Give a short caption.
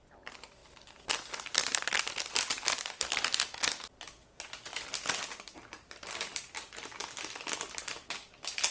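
Thin clear plastic bags crinkling and crackling as they are handled and folded around small baked goods.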